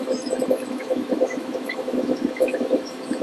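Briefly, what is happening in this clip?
Steady low hum, with a few faint clicks.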